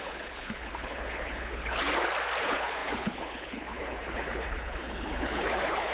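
Rushing, splashing water, a steady noise that swells and eases a few times.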